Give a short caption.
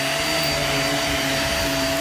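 Upright bagless vacuum cleaner running steadily with a constant whine as it is pushed back and forth over carpet and a rug; its lower hum wavers a little and a low rumble comes and goes with the strokes.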